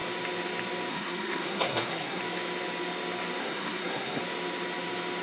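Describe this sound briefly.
Steady mechanical hum of a shop machine.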